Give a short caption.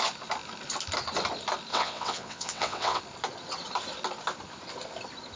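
Eating sounds: scattered small clicks and taps as people eat with their hands from plastic plates.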